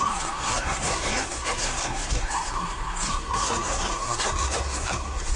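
Scraping strokes on a plastered masonry wall, at an uneven pace of about two or three a second and thickest in the second half.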